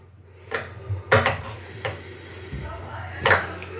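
A few light clicks and taps from small parts being handled on a model airplane's nose gear, about a second in and again near the end.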